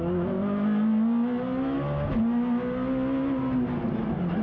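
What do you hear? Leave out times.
A Peugeot 106 slalom car's 1.6-litre four-cylinder engine, heard from inside the cabin, driven hard.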